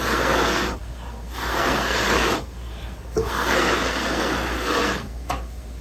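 A person blowing hard through the mouth onto wet acrylic pour paint, to push out and open a bloom. Three long, faint breaths of blowing, each lasting a second or more, with short pauses between them.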